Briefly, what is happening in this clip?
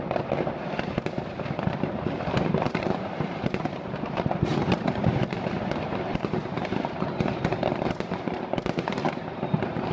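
Many fireworks and firecrackers going off at once all over a city, a continuous dense crackle of bangs and pops with no let-up.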